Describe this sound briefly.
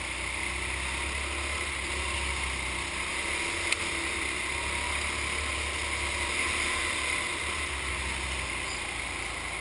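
Racing go-kart's small engine running hard around an indoor track, its pitch rising and falling, easing briefly several times as the kart takes corners, over constant rushing noise.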